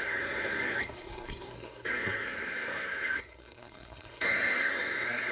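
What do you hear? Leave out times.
Emergency Alert System broadcast over FM radio.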